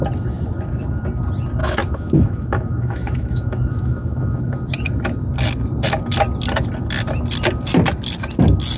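Socket ratchet clicking in quick runs as a new spark plug is wound down and tightened into the cylinder head. A few scattered clicks and a sharp knock come before the runs.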